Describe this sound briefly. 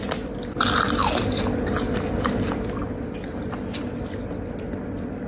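Someone eating crispy fried chicken coated in gulai curry sauce: bites and crunching of the battered skin, with chewing between them and a few sharper crunches scattered through.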